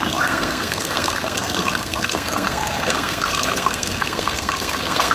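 Water dripping and trickling off a wet cast net onto a pond's surface as a continuous patter of many small drips.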